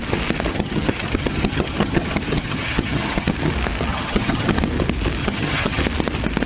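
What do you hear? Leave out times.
Aerial fireworks bursting in a rapid, unbroken barrage of bangs over continuous crackling.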